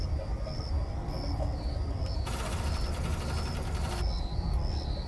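Crickets chirping in short high chirps about twice a second, with a buzzy trill lasting nearly two seconds around the middle, over a steady low hum.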